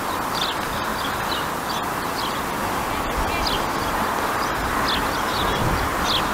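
Small birds chirping: many short, high, falling notes repeated every half second or so, over a faint steady background hiss of open-air ambience.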